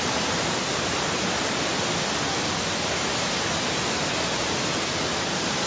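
Muddy river in flood rushing through rapids and over debris: a steady, unbroken rush of whitewater, swollen by heavy rain.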